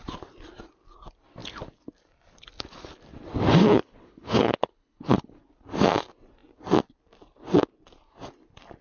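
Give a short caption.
A person biting and chewing soft, snowy ice close to the mouth.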